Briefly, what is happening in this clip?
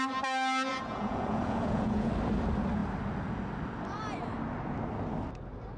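Vans driving past on a road: steady engine and tyre noise.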